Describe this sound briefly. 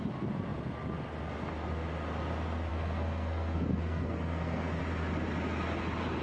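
Northern Class 142 Pacer diesel railbus running along the platform, with the low rumble of its underfloor diesel engine and steady rail and wheel noise.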